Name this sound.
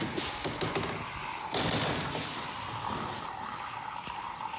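sheep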